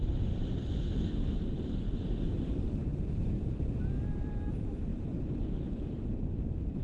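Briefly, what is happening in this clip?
Airflow buffeting the action camera's microphone in flight under a tandem paraglider: a loud, steady low rushing that swells and eases in gusts.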